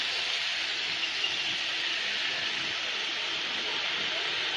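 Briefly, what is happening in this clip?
Steady hiss of rain falling on wet pavement.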